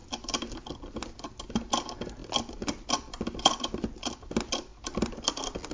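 Irregular small metallic clicks and ticks as a screwdriver threads the pivot screw into an aluminium CNC pedal's hinge on an electric unicycle, the still-loose pedal shifting against its hanger.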